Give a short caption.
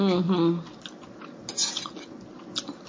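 A person chewing a mouthful of cheesy baked escargot.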